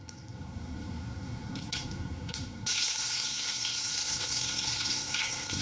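Hot oil with mustard and cumin seeds crackling faintly in a small saucepan, with a few light clicks, then a sudden loud sizzle about three seconds in as garlic cloves and fresh curry leaves hit the oil during tempering (tadka).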